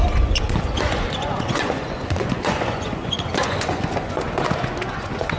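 A badminton rally: rackets strike a shuttlecock in sharp, crisp hits, about one a second, in an echoing indoor hall.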